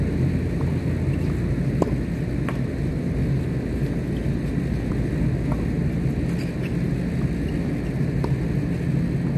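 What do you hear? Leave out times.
A steady low rumble with a faint sharp pop here and there: tennis balls struck by racquets during a doubles rally.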